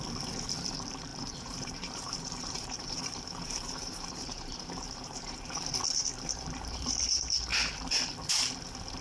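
A pot of chicken stew simmering steadily on the stove. In the last few seconds a handheld grater scrapes with a run of short strokes as cheese is grated over the pan.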